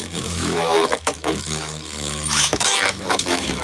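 Beyblade Burst spinning tops whirring in a plastic stadium while a second top is launched in. There are sharp clacks as the tops strike each other and the stadium, and a loud scraping burst about three seconds in.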